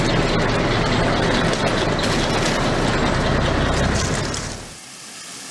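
Screw auger of a fishmeal plant turning through a hopper of crushed fish: a dense mechanical rumble with crackling and clicking. It fades out about four and a half seconds in, leaving a quieter steady wash of water from a shrimp-pond paddlewheel aerator.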